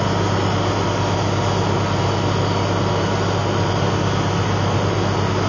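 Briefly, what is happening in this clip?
A steady machine hum with an even hiss over it, unchanging throughout.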